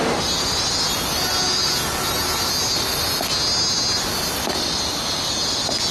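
High insect chirping over a soft outdoor hush, with sneaker footsteps on concrete steps, one about every second and a quarter from about three seconds in.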